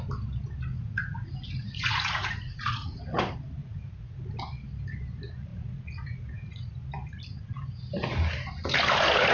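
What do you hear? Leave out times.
Kitchen tap running into a basin of water spinach while hands swish and rinse the leaves.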